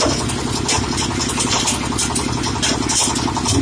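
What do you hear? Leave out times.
Tractor-driven coal crusher running: the tractor engine runs steadily under a continuous irregular metallic clatter from the crusher.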